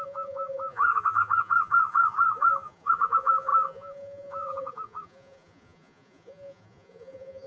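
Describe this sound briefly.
Zebra dove (perkutut) cooing.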